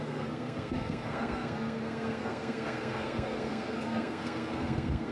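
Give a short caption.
Diesel engine of a forestry forwarder running with a steady drone.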